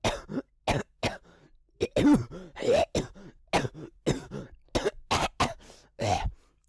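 A person with a cold coughing hard in a long fit of short coughs, about two a second, with some throat clearing.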